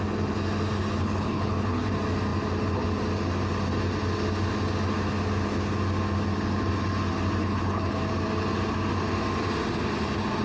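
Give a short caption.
Diesel engines of Hitachi and Sumitomo hydraulic excavators running steadily as they dig. A continuous engine hum.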